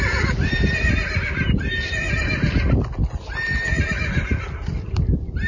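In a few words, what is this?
horse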